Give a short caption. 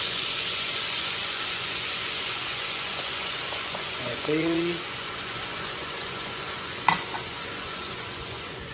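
Chicken pieces frying in hot oil in a sauté pan, a steady sizzle.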